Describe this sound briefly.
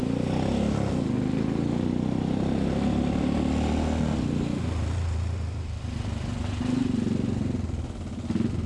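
Suzuki motorcycle engine running while riding at low speed.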